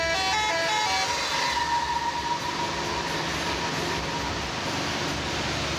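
Engine rumble and road noise heard inside a moving bus on a highway. It opens with a quick run of high pitched notes, several short notes stepping up and down in about a second, and then a steady high tone.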